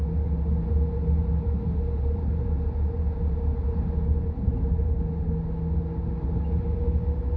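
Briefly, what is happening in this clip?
Busan Metro Line 4 rubber-tyred light-metro train running at speed through a tunnel, heard from inside the front car: a steady low rumble with a constant hum.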